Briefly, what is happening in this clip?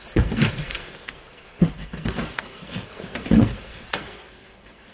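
Slow footsteps on old bare wooden stairs and floorboards: a few dull thuds with lighter scuffs between them.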